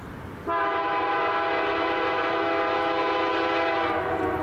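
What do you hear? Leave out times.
Air horn of the Canadian Pacific lead diesel locomotive sounding two long, steady multi-tone blasts.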